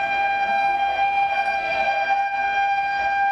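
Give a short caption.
Electric locomotive horn of the Bhopal Shatabdi Express at high speed.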